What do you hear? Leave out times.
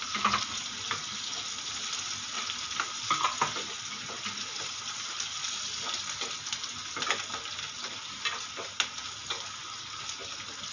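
Chopped onion and capsicum sizzling in hot oil in a kadhai, stirred with a spatula that clicks and scrapes against the pan.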